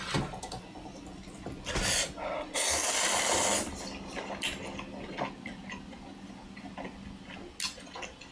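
A person slurping instant cup ramen noodles off chopsticks: one loud, wet slurp about two and a half seconds in that lasts about a second, with a few shorter, softer slurps around it.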